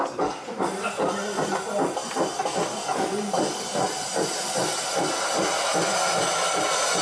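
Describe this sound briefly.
A Gauge 1 model steam locomotive's sound decoder plays a steam engine starting away. It sounds a short whistle toot.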